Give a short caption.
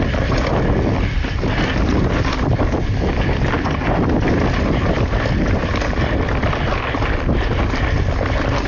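Steady wind rush on the microphone from a mountain bike rolling along a dry, rocky dirt trail, mixed with the noise of the tyres over dirt and loose stones.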